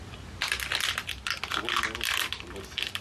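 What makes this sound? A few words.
wrapper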